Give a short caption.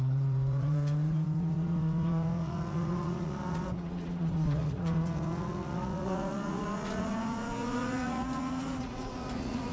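Honda Civic rally car's engine at speed, heard from inside the cabin.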